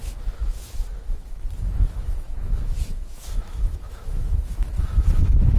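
Wind buffeting the camera microphone, a gusting low rumble that swells into a stronger gust near the end.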